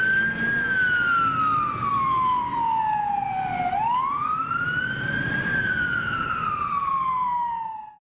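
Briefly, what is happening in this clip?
Fire engine siren wailing.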